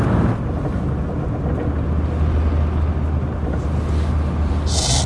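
Steady low rumble of a car's engine and road noise heard inside the cabin, shifting slightly about half a second in. Near the end, a short hissing sniff.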